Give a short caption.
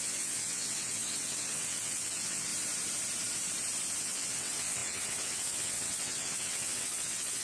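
Bottle-cap compression molding machinery running: a steady, loud, high-pitched hiss with no distinct strokes or beats.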